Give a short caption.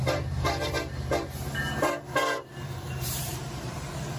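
Arkansas & Missouri No. 71 diesel locomotive passing close by at the head of a freight train: a steady low engine drone.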